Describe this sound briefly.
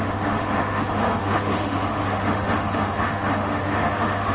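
Sugarcane juice press crushing a bundle of cane stalks between its geared steel rollers: a steady mechanical hum with a faint rhythmic clatter.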